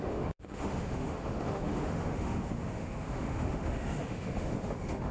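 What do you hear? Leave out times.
Road traffic with big coaches driving past: steady engine and tyre noise with wind buffeting the microphone.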